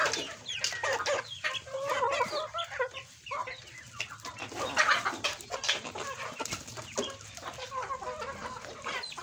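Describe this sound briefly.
A flock of chickens, hens and roosters, clucking and calling over one another.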